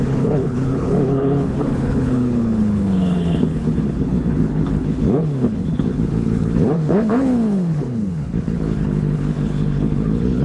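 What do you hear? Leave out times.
Inline-four sport motorcycle engine under way, its revs climbing and dropping again and again as the rider works the throttle and shifts gears.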